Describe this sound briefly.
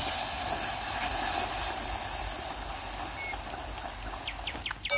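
Metal spoon stirring a sauce in a metal pot, clicking and scraping against the sides again and again.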